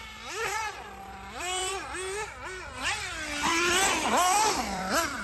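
Radio-controlled buggy's motor whining as it is driven, its pitch rising and falling over and over as the throttle is worked on and off.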